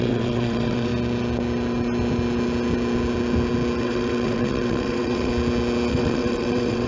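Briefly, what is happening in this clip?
Microwave-oven transformer, rewound as a high-current (400–500 amp) metal melter, buzzing with a steady mains hum under heavy load as its electrodes melt the metal clamped between them.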